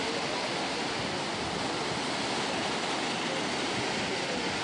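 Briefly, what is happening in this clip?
Steady wash of Lake Erie surf breaking and rolling onto a sand beach.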